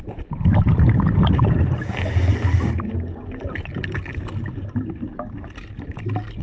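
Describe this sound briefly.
Scuba diver breathing through a regulator underwater: bursts of exhaled bubbles gurgling past the mask.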